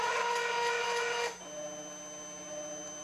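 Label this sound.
carving machine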